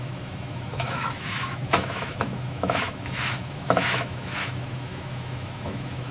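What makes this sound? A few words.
spatula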